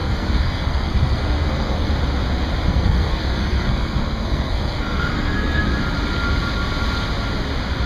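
Steady rushing spray of a large fountain's water jets, mixed with road traffic passing close by.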